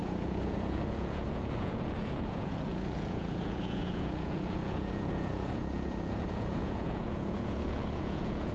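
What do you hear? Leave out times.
Racing kart engine running under load, heard on board, its pitch rising and falling as the kart accelerates out of and slows into the corners.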